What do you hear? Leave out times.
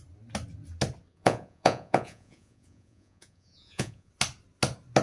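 Heavy cleaver chopping into raw chicken pieces on a wooden board.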